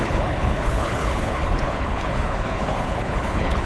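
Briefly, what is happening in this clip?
Road traffic passing alongside a moving bicycle over a steady low rumble.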